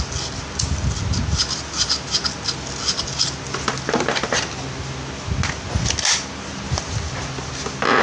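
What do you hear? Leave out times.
Handling noise of a cordless impact driver and its hard plastic carry case: irregular clicks, rubbing and knocks of plastic on plastic as the tool is lifted, turned over and its battery pack fitted.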